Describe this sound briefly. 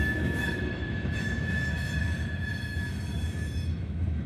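Union Pacific manifest freight train's cars rolling past with a steady low rumble of wheels on rail.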